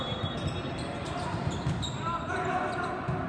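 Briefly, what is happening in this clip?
Volleyball being served, hit and bounced on a hard gym court, with many short impacts amid the chatter of players and spectators in a large echoing hall. Several short high-pitched squeaks come at intervals.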